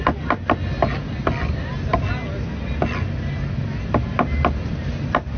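Cleaver chopping braised pork skin on a plastic cutting board: about a dozen sharp, irregular chops, some in quick runs of two or three, over a low steady background rumble.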